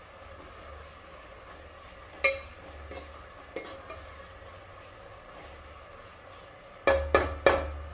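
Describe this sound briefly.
A spatula stirring onions and spices frying in a pan: a steady sizzle broken by scrapes and knocks of the spatula against the pan.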